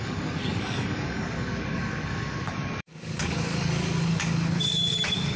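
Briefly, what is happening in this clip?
Cleaver chopping meat on a wooden log block.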